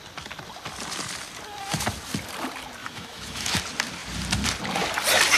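Rustling through dense jungle undergrowth with scattered snaps and clicks, growing louder, with animal noises coming in toward the end.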